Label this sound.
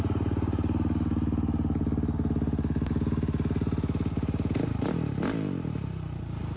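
motorcycle engine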